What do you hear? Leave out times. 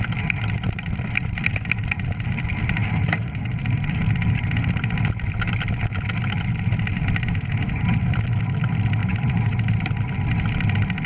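Fat bike riding fast over snow, heard from a handlebar-mounted camera: a loud, steady low rumble of fat-tyre rolling noise and wind on the microphone, with a faint steady hum above it.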